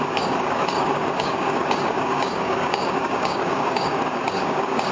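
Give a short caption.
Horizontal boring mill running with its spindle turning and a single-point tool cutting a steel shaft that has been built up with weld. A steady mechanical hum with a constant tone, with faint regular ticking over it.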